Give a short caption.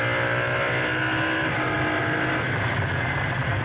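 2011 BMW E92 M3's 4.0-litre V8, heard onboard at racing speed, revving up in repeated rising sweeps and dropping back as the car shifts and slows for corners, over steady wind and tyre noise.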